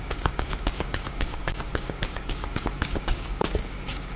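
A deck of oracle cards shuffled between the hands: a quick, irregular run of light card clicks and taps.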